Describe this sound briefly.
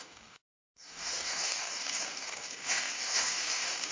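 A plastic-bagged hand kneading and squeezing crumbly donut dough in a metal bowl: steady rustling, crinkling and squishing.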